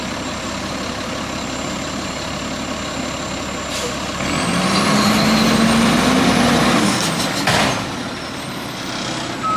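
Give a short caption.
Garbage truck running at the curb.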